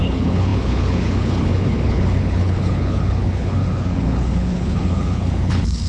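Construction-site machinery running steadily, a loud dense rumble with a low engine hum, and a few short beeping tones from about two and a half seconds in.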